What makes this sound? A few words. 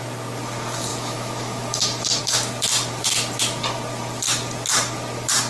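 adhesive tape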